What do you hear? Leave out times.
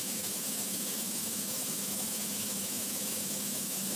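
Steady hiss of factory machinery.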